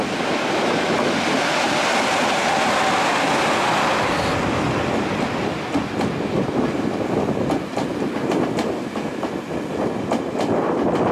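An EF66 electric locomotive running past close by, followed by a rake of new, unpowered Tobu 60000 series cars in tow. From about halfway through, their wheels click over the rail joints in an uneven series.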